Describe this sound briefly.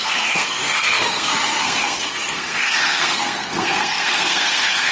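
Several 1/10-scale electric RC short-course trucks racing, their motors whining at a high pitch that rises and falls with the throttle, with a few sharp knocks along the way.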